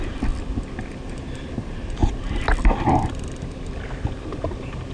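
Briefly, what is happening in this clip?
Water lapping against the hull of a jet ski sitting in chop.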